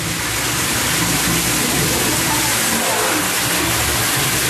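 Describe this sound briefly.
Water running and splashing steadily as metal pots and plastic cans are filled.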